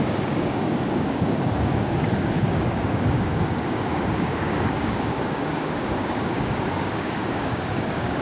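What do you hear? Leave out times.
Sea waves breaking and washing up a sandy beach among boulders: a steady rush of surf.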